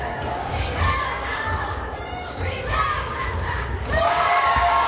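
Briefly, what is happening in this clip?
Basketball game heard in a gymnasium: a ball bouncing on the hardwood court amid players' and spectators' voices calling out, with no commentary.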